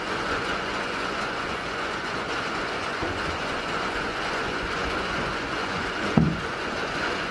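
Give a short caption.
Steady rain heard from inside a wooden goat house: an even hiss, with a few soft thumps.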